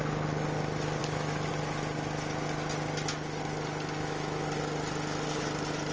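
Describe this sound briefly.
Small petrol engine of a cart-mounted vacuum nut harvester running steadily, with air rushing through its suction hose.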